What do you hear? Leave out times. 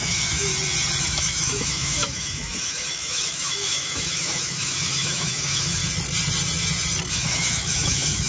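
Steady wind noise buffeting the microphone: a rushing hiss over a low rumble.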